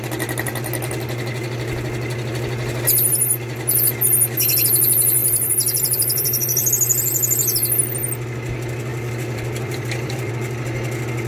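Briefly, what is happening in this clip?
Wood lathe running with a long drill bit in its headstock chuck, boring lengthwise into a turned wooden chair spindle: a steady motor hum throughout.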